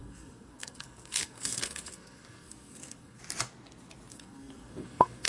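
Scattered light clicks and rustles of a plastic cookie stamp-cutter being handled and pressed into cookie dough on parchment paper, with a brief squeak about four and a half seconds in.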